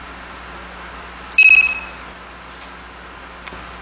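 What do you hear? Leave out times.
Die-cast and plastic parts of a toy robot figure clicking and clacking as it is handled and its arms are pulled out, a handful of sharp separate clicks.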